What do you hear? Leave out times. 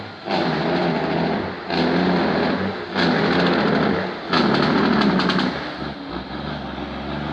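Heavy truck's diesel engine running loud.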